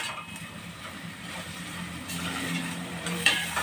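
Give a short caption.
Sautéed alamang frying in a stainless steel pan while it is stirred.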